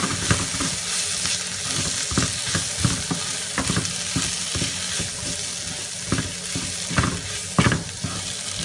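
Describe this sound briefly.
Onions and ground spices sizzling in a nonstick frying pan, with a wooden spatula stirring and scraping against the pan in quick strokes.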